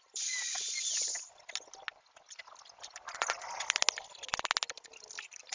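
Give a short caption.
Light metal clinks and taps as a hammer and a small steel sprocket are worked against a flat steel blade.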